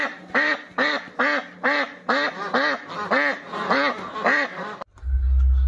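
A duck quacking in a steady series of about ten short quacks, roughly two a second, which stop abruptly about four and a half seconds in. A low rumble follows in the last second.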